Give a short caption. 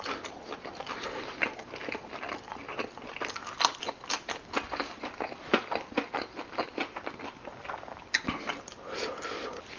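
A person chewing a mouthful of food close to a microphone.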